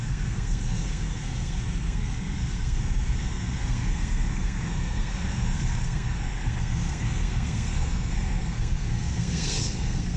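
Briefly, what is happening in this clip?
Steady low rumble of road and engine noise heard from inside a moving car.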